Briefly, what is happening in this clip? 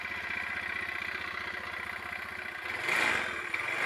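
Honda BeAT Pop automatic scooter's single-cylinder engine running just after a kick start.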